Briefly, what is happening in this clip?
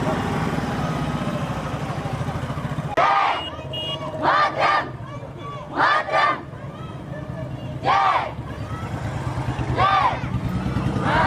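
Several motorcycles and scooters running as they ride past in a group.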